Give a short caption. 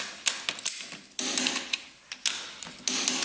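Ratchet torque wrench clicking in repeated bursts of quick ratchet strokes, with short pauses between, as the two-stroke's cylinder head nuts are tightened to 18 foot-pounds.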